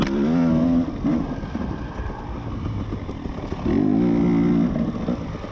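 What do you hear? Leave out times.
Dirt bike engine being ridden, revving up and easing off in repeated bursts.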